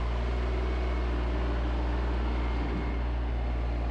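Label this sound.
tractor engine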